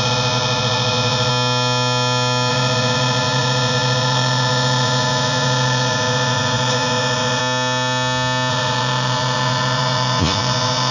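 Electric motor and pump of a Yamaha 150 outboard's Showa power trim and tilt unit running with a steady hum as it raises the engine very slowly, a symptom of the unit's slow tilt. A single sharp click about 10.5 seconds in.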